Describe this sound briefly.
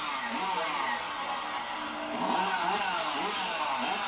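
Modified competition chainsaw running at high revs.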